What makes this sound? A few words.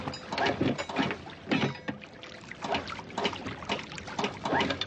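anchor chain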